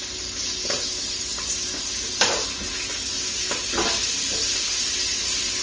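Chopped bacon sizzling as it fries in an enamelled Dutch oven on medium-high heat. It is stirred with tongs, which knock against the pot a few times; the sharpest knock comes about two seconds in.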